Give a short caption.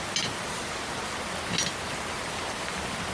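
Steady hiss of a smoking wood campfire, with three sharp clicks and knocks as the cast-iron grill grate is handled.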